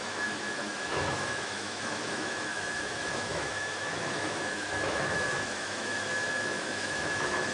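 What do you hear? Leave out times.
Miele Revolution 500 S556 canister vacuum cleaner running on carpet, its motor giving a steady high whine.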